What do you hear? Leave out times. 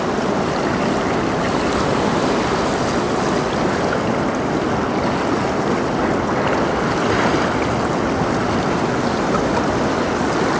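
Steady rush of moving water, an even, unbroken noise with no distinct engine tone.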